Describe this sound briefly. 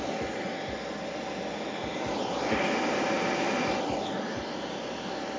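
VEVOR inflatable paint booth's 950 W electric air blower running freely on a test run.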